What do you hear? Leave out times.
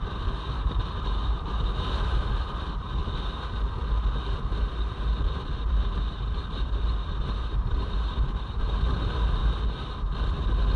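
Wind buffeting a motorcycle-mounted camera's microphone at highway speed, over the steady drone of a Kawasaki Versys-X 250's engine cruising. The sound stays even throughout.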